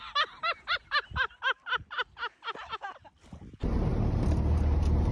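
Someone laughing hard in a quick run of high-pitched 'ha' bursts, about five a second, as the kayak tips over. About three and a half seconds in it cuts abruptly to a steady low rumble of a boat engine and wind noise.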